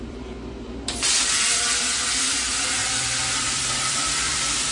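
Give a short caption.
Plasma cutter cutting through the steel wall of an old air-compressor tank: a loud, steady hiss of the arc and air jet.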